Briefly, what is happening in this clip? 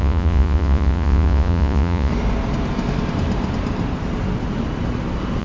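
City street traffic.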